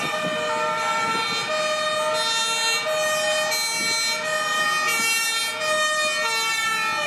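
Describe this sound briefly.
Many emergency-vehicle sirens sounding at once as a convoy of fire engines, police cars and vans drives past. They are two-tone hi-lo sirens, each stepping between two pitches and all out of step with each other, over passing traffic noise.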